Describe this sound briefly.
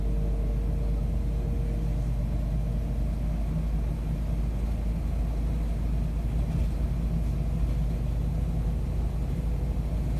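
MAZ-105 city bus heard from inside the passenger cabin while under way: its diesel engine and drivetrain keep up a steady low rumble with a faint gliding whine.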